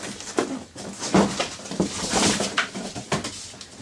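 A large cardboard shipping box being handled and stood on end: rustling and scraping of cardboard with a series of irregular knocks, the loudest about one and a half seconds in and again at about two and a half seconds.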